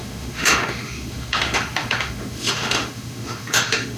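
A dog licking and lapping at a sweet drink, heard as a few irregular small wet clicks and smacks.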